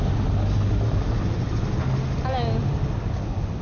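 Steady low rumble of wind buffeting the camera microphone outdoors, with a brief voice about two and a half seconds in.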